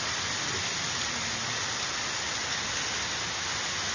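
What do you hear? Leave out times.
Heavy rain pouring down in a steady, even hiss onto a flooded street.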